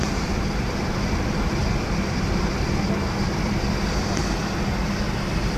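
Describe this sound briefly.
Airliner cabin noise heard from inside the plane as it moves along the runway: steady engine noise and low rumble with a constant hum.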